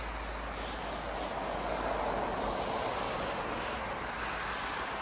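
Road traffic: a lorry driving past on the road, its tyre and engine noise swelling about one and a half seconds in and then easing. Another vehicle's noise builds again near the end.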